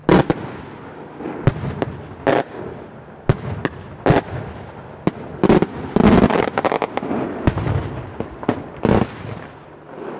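Aerial firework shells bursting in the sky, a long irregular series of loud sharp bangs, most tightly packed about five and a half to six and a half seconds in, with rumble and crackle between the reports.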